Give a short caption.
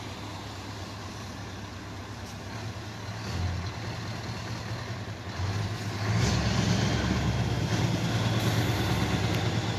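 Scania V8 truck engine with an open, unsilenced exhaust, giving a steady low rumble as it pulls a loaded low-loader at low speed.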